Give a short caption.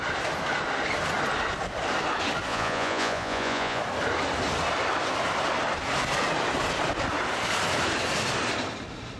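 Container freight train's wagons passing close at speed: a steady wheel-and-rail rumble with repeated clacks.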